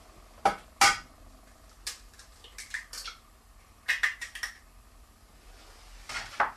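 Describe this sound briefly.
Eggs being cracked one after another on the rim of a Thermomix TM5's stainless-steel mixing bowl: sharp knocks of shell on metal, with smaller clicks as the shells are pulled apart.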